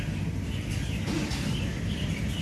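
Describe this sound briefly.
Small birds chirping again and again over a steady low rumble.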